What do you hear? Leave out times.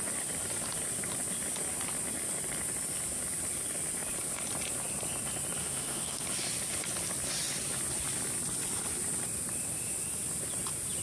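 Steady rushing water noise, typical of a waterfall or stream.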